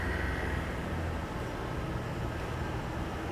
Knife Sharpener on Barcelona
An old profession that has a very particular way of advertising their service using a whistle.
Barcelona, Spain, 17 January 2011